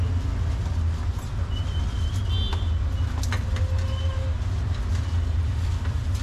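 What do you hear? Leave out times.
Steady rumble of street traffic with passing motorbikes and cars. Over it, a cleaver chops a roast duck on a thick wooden block.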